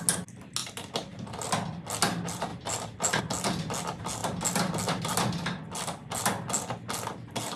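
Quick, uneven metallic clicking, about four clicks a second, from a hand tool fastening the screws of a garage door opener's rail bracket on the wall header.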